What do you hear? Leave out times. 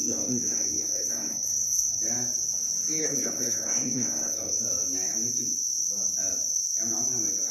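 A dense, steady chorus of many farmed black crickets chirping at once: a continuous high-pitched trill without a break.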